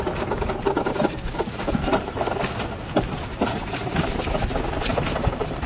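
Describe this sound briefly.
Irregular light knocks and taps with soft rubbing: a paint roller being loaded in its tray and rolled over the roof's base sheet, spreading cold-process membrane adhesive.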